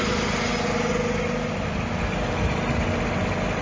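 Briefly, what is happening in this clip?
Vintage tractor engine running under load on a PTO dynamometer.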